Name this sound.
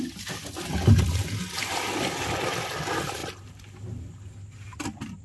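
pouring water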